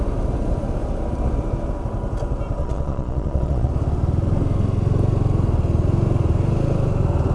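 Motorcycle riding along a road: a steady, loud low rumble of engine and travel noise.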